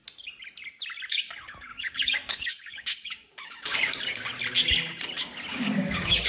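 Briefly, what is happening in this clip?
Budgies and other small cage birds chirping and chattering, many short notes one after another.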